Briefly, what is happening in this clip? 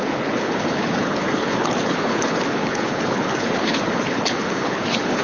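Steady hiss of winter-storm precipitation falling, like rain.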